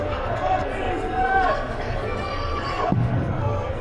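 Arena crowd murmuring with scattered calls and whistles. About three seconds in, a single sharp thud as a steel-tip dart strikes the dartboard.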